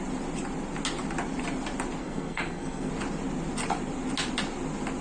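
Irregular small plastic clicks and taps as a plastic clip is worked onto a plastic bassinet frame by hand, the sharpest about two and a half seconds in and again a little after four seconds.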